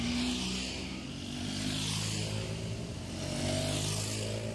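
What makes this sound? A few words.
motorcycle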